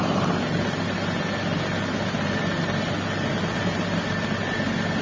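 Steady low machine hum with a hiss, unchanging throughout, and one small click under half a second in.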